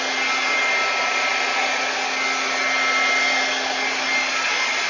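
Small handheld hair dryer running steadily: a constant rush of air with a faint steady whine, blowing out wet poured paint.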